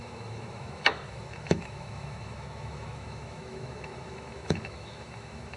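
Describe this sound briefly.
Eurasian nuthatch hammering with its bill.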